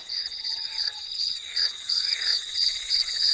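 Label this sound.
cricket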